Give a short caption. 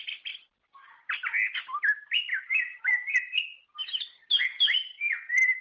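Green leafbird (cucak ijo) singing vigorously in long phrases of rapid, chattering and whistled notes.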